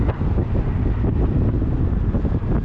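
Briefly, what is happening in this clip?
Wind buffeting the microphone while a Benelli Imperial 400 motorcycle is ridden at town speed, its single-cylinder engine running steadily underneath the gusty rumble.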